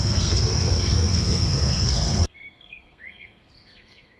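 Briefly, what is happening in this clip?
Outdoor insect chorus: a steady high-pitched drone, with many short bird chirps over it and a low rumble beneath.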